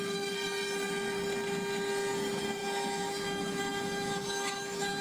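CNC wood router spindle running with a steady high whine while its small carving bit mills a relief icon into a wooden panel, the rasp of the cut under the whine. The level dips briefly once, a little before the end.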